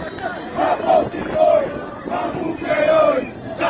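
A crowd of men shouting and chanting, many voices overlapping in loud calls that rise and fall in pitch.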